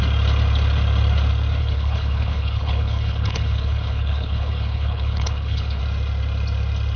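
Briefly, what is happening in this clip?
Eicher 551 tractor's diesel engine running steadily as it drives a rotary tiller through a field, growing fainter as the tractor moves away.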